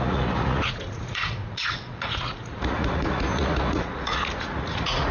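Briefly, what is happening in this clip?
A spoon clinking and scraping against a ceramic mixing bowl in short clusters of taps as seasoning and starch are added to a filling, over a steady low background rumble.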